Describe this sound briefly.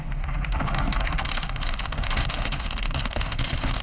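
Hang glider launch dolly rattling and bumping over grass during the aerotow take-off run.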